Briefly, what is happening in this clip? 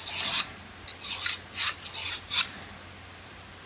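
Quick, short scrubbing strokes on parts of a Beretta 92FS pistol being cleaned, coming in bursts separated by brief pauses.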